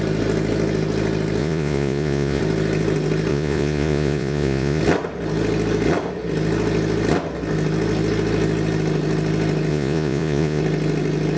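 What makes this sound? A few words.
motorcycle engine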